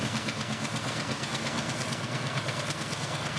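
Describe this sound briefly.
MLW MX636 diesel-electric locomotive's V16 ALCO 251 engine running steadily while the locomotive stands, with a fast, even exhaust beat.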